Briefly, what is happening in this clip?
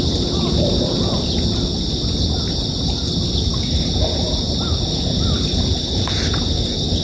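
Stand-up paddle strokes in calm water.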